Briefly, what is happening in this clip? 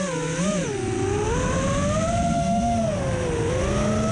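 FPV racing quadcopter's brushless motors and propellers whining in flight, the pitch rising and falling with the throttle, over a rush of air noise.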